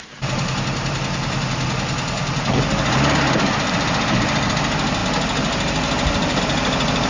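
Engine of a big off-road vehicle on huge low-pressure tyres running steadily at low revs, with two brief knocks in the middle.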